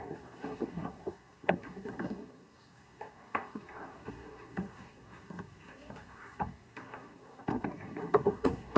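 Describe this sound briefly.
Broom sweeping a tiled floor.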